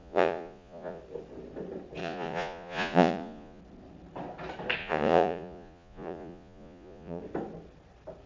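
Pool balls clacking during a shot: a sharp click of the cue striking the cue ball about three seconds in, followed by a cluster of clacks and knocks about two seconds later as balls collide and hit the cushions or pocket.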